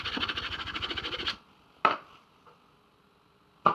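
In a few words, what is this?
rubbing pad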